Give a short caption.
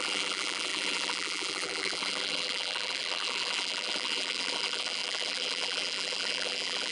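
Bowl gouge cutting into an ash bowl blank spinning on a wood lathe: a steady scraping hiss of wood being shaved away.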